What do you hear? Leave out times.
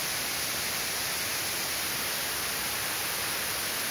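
Waterfall spilling in many strands down a tall rock face into a shallow, rocky plunge pool: a steady, even rush of falling water.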